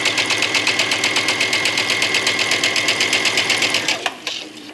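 Brother Essence Innov-is VM5200 sewing machine stitching a collar seam, with a steady, rapid, even rhythm of needle strokes. It slows and stops about four seconds in, as the seam nears its marked stopping point before the corner.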